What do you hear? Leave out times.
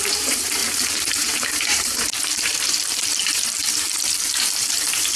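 Apple beignets frying in shallow oil in a frying pan over medium heat: a steady crackling sizzle.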